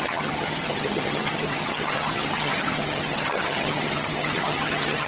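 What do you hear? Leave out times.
Shallow forest stream running steadily.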